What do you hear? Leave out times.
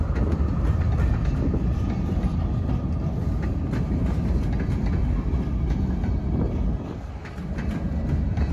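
CSX freight train rolling past at close range: a steady heavy rumble with the wheels clacking over the rail joints.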